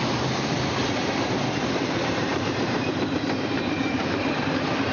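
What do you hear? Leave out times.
A BNSF double-stack container train rolling past at trackside: a continuous noise of steel wheels on rail with clickety-clack from the wheels over the rail joints.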